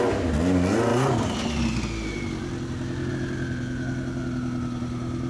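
Turbocharged Honda K-series engine swapped into a Honda NSX, revved in two quick blips and then settling to a steady idle. A high whine slowly falls in pitch as it idles.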